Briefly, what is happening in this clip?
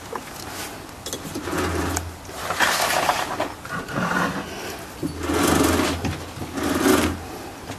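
European badger foraging with its snout down in a log.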